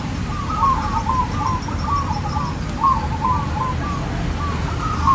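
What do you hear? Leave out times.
Zebra dove (perkutut) cooing.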